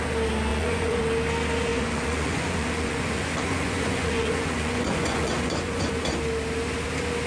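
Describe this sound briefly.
JCB tracked excavator's engine running steadily while its hydraulic rock breaker hammers into stone.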